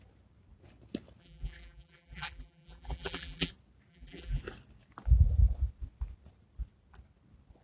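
Dry pine needles and twigs crackling and rustling in short, scattered bursts as they are handled or stepped on, with a brief dull low rumble a little past the middle.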